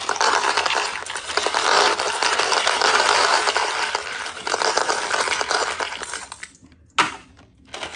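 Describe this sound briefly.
Toilet flushing, long spells of rushing water that stop and start, with short clatters of small hard items dropping into the bowl.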